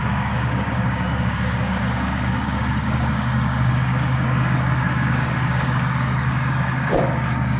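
Shantui SD16 crawler bulldozer's diesel engine running steadily under load as it pushes soil with its blade, with one sharp knock about seven seconds in.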